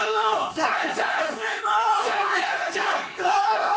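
Several male voices singing and shouting together without instruments, loud drawn-out calls that rise and fall in pitch, one after another with short breaks between.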